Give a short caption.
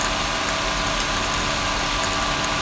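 Steady background hum and hiss with a few faint steady tones, even throughout with no distinct event.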